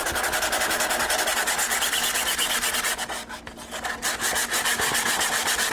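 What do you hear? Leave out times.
Sandpaper on a hand sanding pad rubbed rapidly back and forth over fiberglass cloth and cured resin on a balsa model-airplane fuselage: a steady scratchy rasp, sanding out the final coat of resin.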